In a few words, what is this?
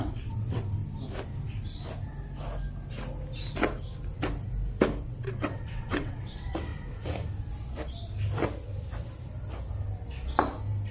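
clicks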